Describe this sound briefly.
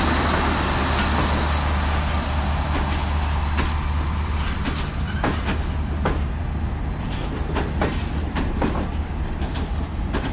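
Pakistan Railways passenger coaches rolling past, their wheels clicking over the rail joints.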